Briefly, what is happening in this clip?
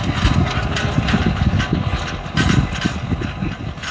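Tractor pulling a tined harrow over dry ploughed clods.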